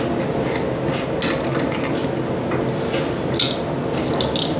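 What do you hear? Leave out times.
Small sharp clicks and taps of metal parts being handled as the cover of a Watts LF009 backflow preventer is worked loose and lifted off its body.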